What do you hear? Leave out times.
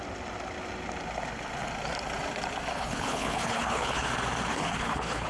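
Ambulance van driving on a gravel dirt road, its engine and tyres on the gravel growing louder as it approaches and passes close by.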